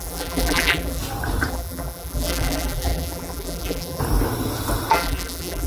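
Spatula stirring a thin, watery curry in a metal pan: faint sloshing of liquid, with a sharp knock of the spatula against the pan right at the start and another near the end.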